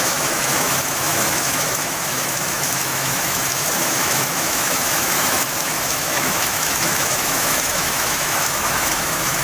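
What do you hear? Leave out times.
Steady rain falling on a wet paved street, an even hiss of drops that keeps up at the same strength throughout.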